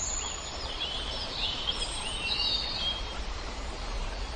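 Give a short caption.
Birds chirping and calling in short, scattered high-pitched notes, some falling in pitch, over a steady low rumble.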